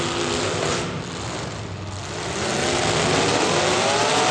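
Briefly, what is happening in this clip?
Demolition derby car engines running hard and revving.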